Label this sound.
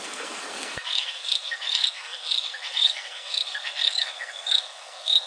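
insects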